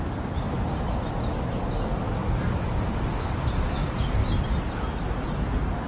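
Outdoor street ambience: a steady low rumble with small birds chirping in short, high calls through most of it.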